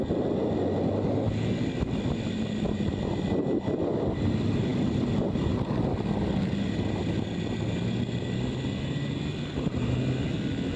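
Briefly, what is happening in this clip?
Motorcycle engine running under way with wind noise on the onboard microphone, its pitch rising and falling with the throttle through the bends.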